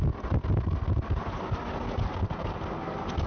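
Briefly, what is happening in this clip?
Strong wind from a nearby tornado, buffeting the microphone in irregular heavy gusts over a steady rushing noise.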